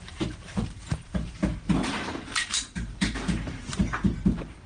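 Handling noise from gloved hands pulling a pistol out of a black cloth bag: rustling with a string of soft knocks and clicks, and two sharp clicks in quick succession just past halfway.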